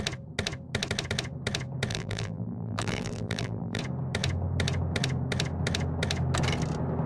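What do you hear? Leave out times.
Typewriter keys clacking in quick, irregular runs of strikes with short pauses, over a low steady hum.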